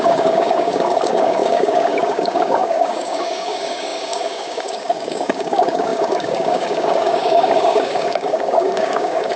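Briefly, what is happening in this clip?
Scuba diver's breathing picked up through an underwater camera housing.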